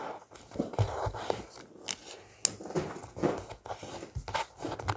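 Sheet of coloured origami paper rustling and crinkling as it is folded and creased by hand against a desk, in a string of short scrapes.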